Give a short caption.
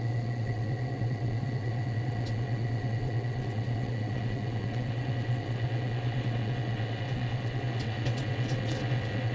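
Philco 37-630 tube radio warming up with no antenna attached.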